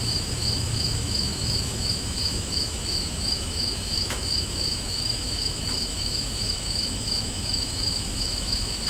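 Crickets chirping faintly in a steady, pulsing trill, about three pulses a second.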